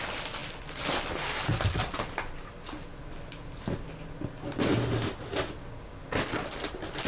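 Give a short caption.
A cardboard shipping box being opened by hand: scattered rustling, scraping and tearing of cardboard and packing tape, broken by a few sharp knocks.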